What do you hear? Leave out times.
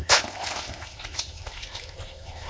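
Pond water splashing and sloshing as a person wades and works a fine-mesh drag net in shallow water, with scattered small splashes and clicks.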